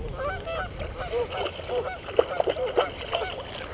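Geese honking, many short calls overlapping, several a second.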